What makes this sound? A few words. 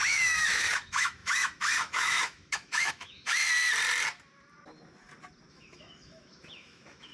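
cordless drill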